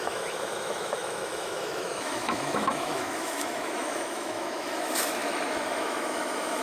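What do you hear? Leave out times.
Handheld butane gas torch burning with a steady hiss as it melts beeswax onto a wooden hive box.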